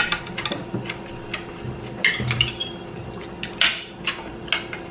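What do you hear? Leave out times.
Metal spoons clinking and scraping against a glass baking dish and small glass bowls as food is scooped out: irregular sharp clinks, a few of them louder.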